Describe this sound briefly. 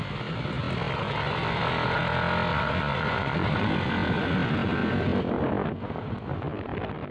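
Vehicle engine running on the move, with road and wind noise.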